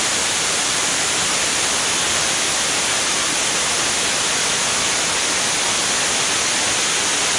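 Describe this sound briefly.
Steady, loud rushing hiss of air streaming past a camera mounted on the wing of an L-39 Albatros jet in flight. It runs flat and unbroken, with no engine tone standing out.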